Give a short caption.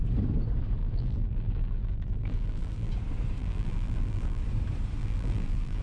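Vehicles driving on gravel and dirt desert roads, a steady low rumble of engine and tyres.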